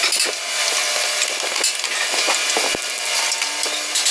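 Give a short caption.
Sped-up time-lapse audio of TIG welding work on a sheet-metal table: a steady high hiss with many quick clicks and taps running through it.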